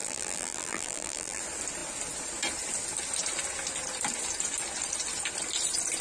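Kachoris deep-frying in hot oil in a steel kadhai: a steady sizzle with crackling pops. A slotted spoon moves them in the oil and makes sharp clicks, the loudest about two and a half seconds in.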